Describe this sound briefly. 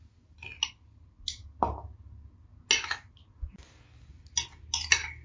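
Dishes and utensils clinking.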